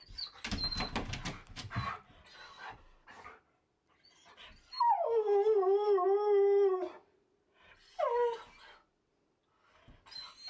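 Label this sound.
dog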